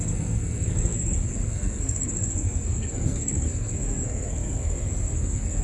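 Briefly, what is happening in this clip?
Outdoor ambience: a steady high insect drone over a low wind rumble on the microphone.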